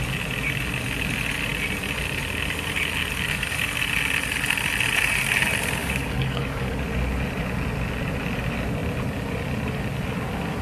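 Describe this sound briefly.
Model trains running on the layout: a steady whine from the motors and wheels on the track over a low, engine-like rumble.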